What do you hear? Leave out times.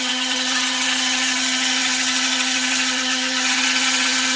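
A palm sander and a cordless drill-driven lathe sanding a spinning teak dowel.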